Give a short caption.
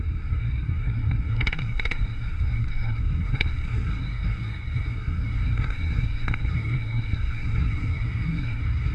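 Steady low rumble of road and wind noise from a camera riding on a vehicle moving along a paved road, with a few faint clicks.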